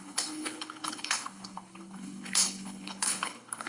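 Irregular plastic clicks and taps from an HP Mini netbook's keyboard as its keys and edges are pressed and pushed to free it from the case, with a sharper click about two and a half seconds in.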